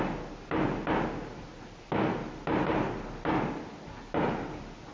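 Fireworks display: aerial shells going off in quick succession, about eight sharp bangs, each trailing off in a rolling echo.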